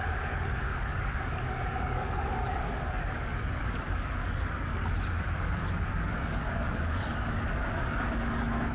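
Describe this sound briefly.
Steady low rumble of road traffic.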